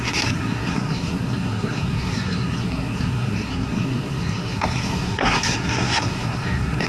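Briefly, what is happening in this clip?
Scattered short, sharp clicks and taps over a low steady background rumble.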